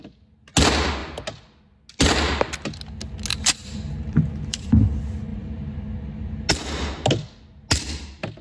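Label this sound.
suppressed pistol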